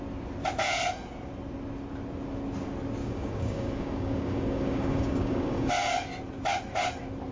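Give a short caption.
Eurosprinter class 120 electric locomotive's horn sounding a series of short toots, singly and in groups of two or three, over the steady running noise and hum of the locomotive in motion.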